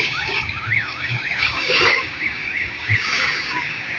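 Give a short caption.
Small waves washing and splashing onto a sandy shore.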